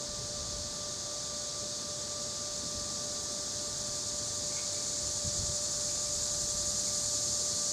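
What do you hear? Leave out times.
Cicadas droning in the trees.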